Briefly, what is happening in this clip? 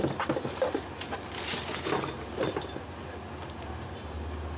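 Cardboard shipping box being worked open and its tissue-paper packing handled.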